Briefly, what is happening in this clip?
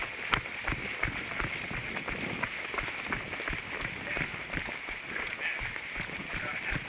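Running footsteps on dirt ground close to the microphone, with indistinct voices in the background.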